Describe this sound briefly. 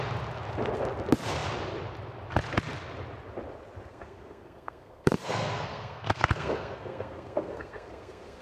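Aerial firework shells bursting in quick succession throughout a display.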